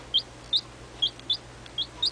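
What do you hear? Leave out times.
A chicken chick a few weeks old peeping over and over.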